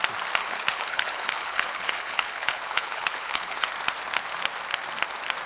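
Seated audience applauding steadily, a dense patter of hand claps.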